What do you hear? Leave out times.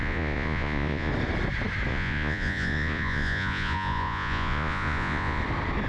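Onboard sound of an electric go-kart at racing speed: a steady rumble of tyres and chassis, with a high whine that rises and falls in pitch as the kart speeds up, slows and corners, with tyre squeal mixed in.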